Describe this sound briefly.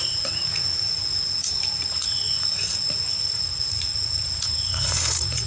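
Steady high-pitched insect drone.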